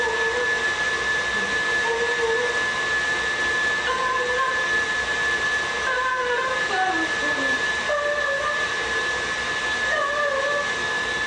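Electric stand mixer running steadily at speed: a constant whir with a thin high whine. A wavering tune sounds over it.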